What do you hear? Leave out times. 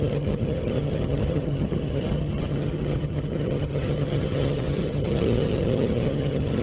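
KTM RC 390's single-cylinder engine running at low speed, its pitch rising and falling a little as the throttle eases on and off, under steady wind rush on the microphone.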